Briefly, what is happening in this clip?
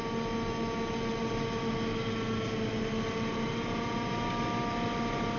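Forage harvester chopping corn for silage, heard from inside the cab: a steady loud drone of engine and chopper with several whining tones.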